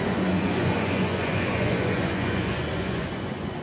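Motor vehicle traffic: a steady engine rumble with road hiss.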